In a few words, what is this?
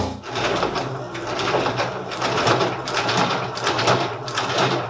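stitching machine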